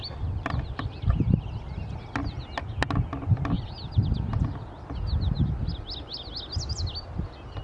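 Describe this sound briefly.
Songbirds singing.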